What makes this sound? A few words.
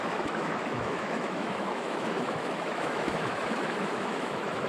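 river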